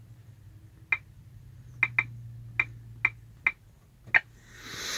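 Short, sharp clicks at an uneven typing pace, about seven of them, as keys are pressed on a PeopleNet tablet's touchscreen keyboard to enter a driver ID and password. A brief rushing noise swells and fades near the end.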